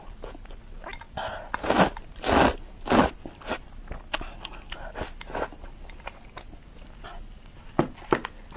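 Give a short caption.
Close-up eating sounds of braised glass noodles with minced pork and rice: wet chewing and mouth clicks throughout, with several louder slurps of noodles.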